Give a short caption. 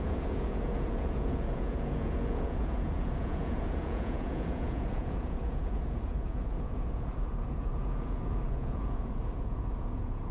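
Car engine heard from inside the cabin while lapping a race track. The engine note climbs in pitch several times under acceleration and falls back at each shift or lift, under steady heavy road and wind noise.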